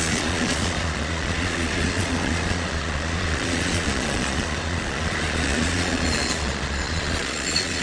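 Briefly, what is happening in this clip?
Loaded car-carrier wagons of a long freight train rolling past close by: steady wheel-on-rail noise with an irregular clickety-clack of wheels passing over the rails.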